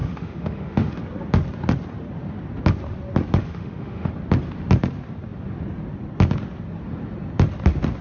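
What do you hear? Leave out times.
Aerial firework shells bursting in a steady barrage: dozens of sharp booms, irregularly spaced and sometimes two or three in quick succession, over a continuous low rumble.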